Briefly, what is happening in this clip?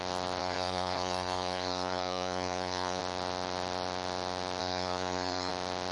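High-voltage substation transformer humming.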